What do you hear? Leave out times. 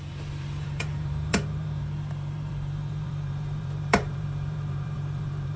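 Corsair H55 all-in-one liquid CPU cooler running at idle inside a closed PC case: a steady low buzzing hum, the buzz the owner has noticed from this cooler.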